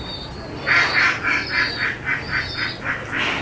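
A bird calling in a rapid series of short raspy calls, about five a second, starting about a second in.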